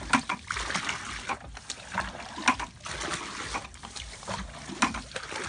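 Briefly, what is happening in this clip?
Muddy water being bailed out of a ditch with a plastic bucket.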